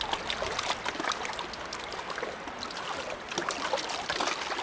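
Small waves lapping at the lake shore, a dense, steady run of little splashes and ticks of water.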